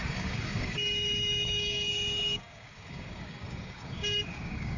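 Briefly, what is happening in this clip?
A crowd of motorcycles running together in a close pack.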